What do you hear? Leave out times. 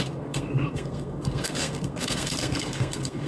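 Chewing a mouthful of fried chicken sandwich, close to the microphone: soft, wet mouth clicks and smacks.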